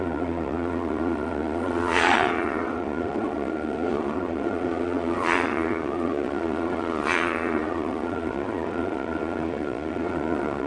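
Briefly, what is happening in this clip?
Steady road and engine noise inside a moving car.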